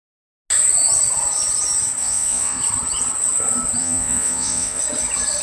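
A steady high-pitched insect trill, with short high chirps repeating about every half second, starting about half a second in.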